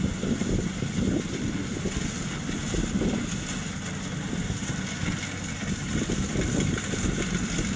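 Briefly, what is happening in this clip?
Kubota DC-70 PLUS rice combine harvester running steadily while it cuts and threshes: a continuous diesel engine drone under the rush of the cutting and threshing machinery.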